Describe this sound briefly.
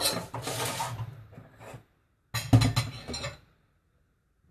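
Kitchenware clattering in two bursts, dishes and cutlery knocking together as they are handled.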